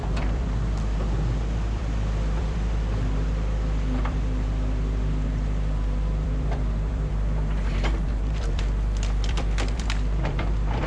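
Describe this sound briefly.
Excavator's diesel engine running steadily under load, heard from inside the cab.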